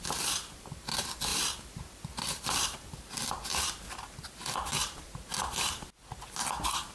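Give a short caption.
Kitchen knife slicing spring onions on a wooden cutting board: a crisp crunch as the blade cuts through the stalks.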